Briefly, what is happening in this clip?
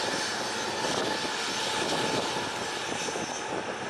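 Boeing 737 airliner's twin jet engines at low taxi power: a steady rush of jet noise with a thin high whine over it that shifts slightly in pitch as the aircraft passes.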